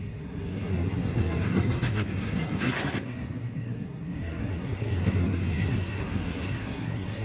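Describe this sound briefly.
Double-stack container cars of a freight intermodal train rolling past at close range: a steady rumble with the clickety-clack of wheels over rail joints.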